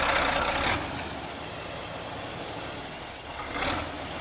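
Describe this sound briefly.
Kirovets K-700 tractor's diesel engine running steadily at an even speed.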